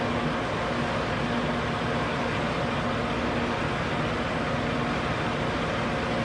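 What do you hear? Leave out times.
Shopsmith Mark V 520's motor running its sanding disc at a reduced speed of about 1,300 rpm, a loud, steady hum with the rush of a southern yellow pine round being sanded round against the disc.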